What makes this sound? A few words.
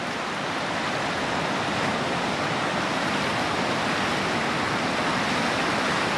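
noise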